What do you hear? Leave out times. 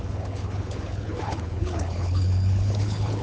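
Toyota 4x4 driving slowly along a rough bush trail, heard from inside the cab.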